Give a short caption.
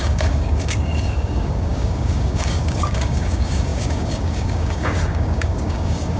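Paper notes and small sticks rustling and crinkling as hands arrange them in a metal fire bowl, with scattered light taps and clicks.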